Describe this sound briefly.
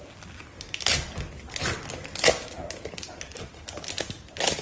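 Wrapper of an Adrenalyn XL trading-card pack being torn open and crinkled by hand.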